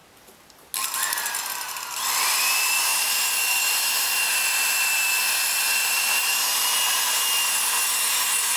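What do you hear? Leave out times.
Corded electric drill with a foam buffing pad polishing a wooden panel, the pad rubbing on the wood.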